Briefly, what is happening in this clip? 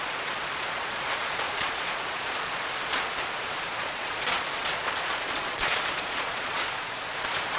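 Steady rain falling on rainforest foliage, with scattered louder drop taps.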